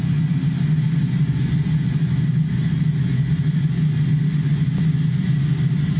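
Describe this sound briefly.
Electroacoustic drone from a live sound-art piece built from recordings of a morgue, a crematorium and a dissection: a loud, steady low rumble with a thin high tone held above it, unchanging throughout.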